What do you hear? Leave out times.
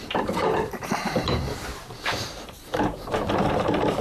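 Workbench being handled as a workpiece is clamped: bench dogs knocking and scraping in their holes and the front vise being worked, giving a run of irregular clicks, knocks and scrapes.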